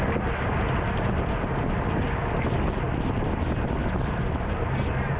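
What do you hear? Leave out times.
Steady wind rushing over the microphone of a camera on a road bike ridden at race speed.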